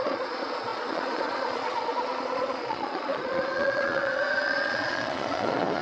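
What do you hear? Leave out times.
Electric bike motor whining under way.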